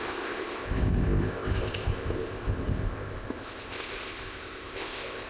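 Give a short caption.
Hockey skate blades scraping and carving across rink ice as the camera wearer skates, under a low rumble of air rushing over the camera's microphone, with a few sharp knocks.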